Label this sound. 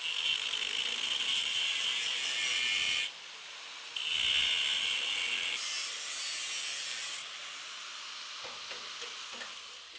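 power tool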